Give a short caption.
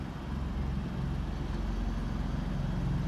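Road traffic on a city street.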